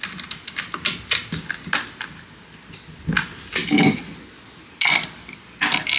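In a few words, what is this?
engine parts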